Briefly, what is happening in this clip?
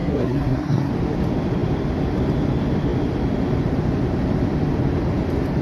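Steady low rumble and hiss of machinery and ventilation, the constant room noise aboard a ship under way.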